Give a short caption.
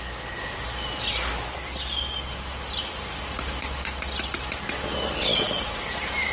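Granite pestle pounding a chilli, garlic and ginger paste in a granite mortar.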